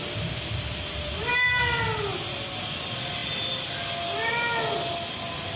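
Young kitten meowing: two clear meows, each rising then falling in pitch, about one and a half seconds in and again about four and a half seconds in, the first the louder.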